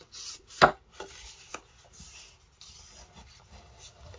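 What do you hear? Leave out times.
Card stock being folded and pressed flat by hand onto a card base on a cutting mat.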